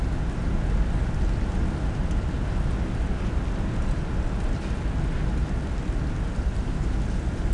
Berlin Bürknerstr., backyard window - strong wind, light snow
constant drone of strong wind in my backyard, effects of a storm hitting the north of germany.
(PCM D50, EM172)
Berlin, Germany, December 2013